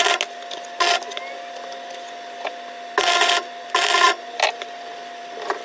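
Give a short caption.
Gasless MIG welder laying short tack welds on steel nuts and washers: five brief crackling bursts in two groups, over a steady hum.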